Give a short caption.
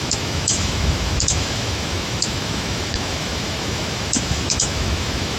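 About a dozen faint computer mouse clicks at irregular intervals over near silence.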